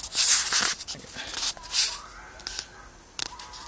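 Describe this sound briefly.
Several short bursts of rustling and handling noise as the camera is moved through the plants.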